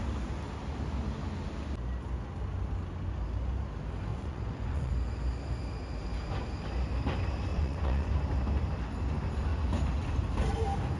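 Electric street tram passing close by: a steady rumble of wheels on rails, with a faint high wheel squeal and a few clicks as it runs over the track.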